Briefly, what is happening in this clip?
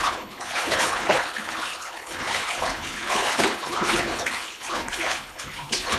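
Water sloshing and splashing in a partly filled bathtub as hands swish and knead dyed uniform fabric, rinsing the excess dye out in cold water.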